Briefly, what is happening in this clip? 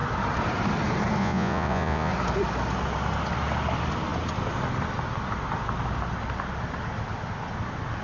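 Steady road traffic noise with a low engine hum, and a few faint clicks.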